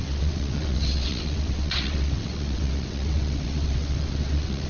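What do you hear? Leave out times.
Steady low room hum with a few light taps and clicks from craft supplies (glue bottle, glue stick, paper) being handled on a tabletop.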